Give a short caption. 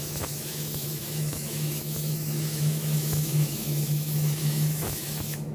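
Compressed-air paint spray gun hissing steadily as it lays a wet coat of 2K clear coat, with a steady low hum underneath.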